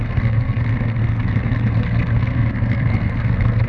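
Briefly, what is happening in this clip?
Light high-wing aircraft's engine and propeller running steadily at a constant, low-pitched drone, heard from a camera mounted outside on the airframe.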